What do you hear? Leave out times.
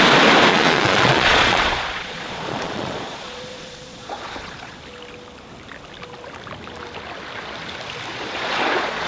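Sea waves washing onto a sandy beach.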